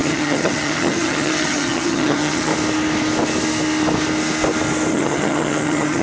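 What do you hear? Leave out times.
Outboard motor of a small boat running steadily at cruising speed, a constant drone, with wind buffeting the microphone.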